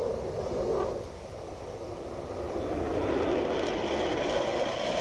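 Two fighter jets flying past in formation, their jet engine noise a broad rushing sound that grows louder from about one and a half seconds in and stays loud. Before that, wind and surf noise.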